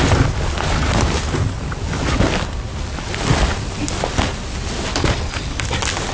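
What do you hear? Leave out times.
Footsteps through forest undergrowth as a man hauls on a rope-and-pulley line, stepping back over twigs and brush: irregular cracks and rustles underfoot.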